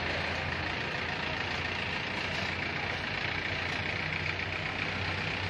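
Four-wheel farm tractor's diesel engine running steadily, on a check run after its cracked crankcase was welded.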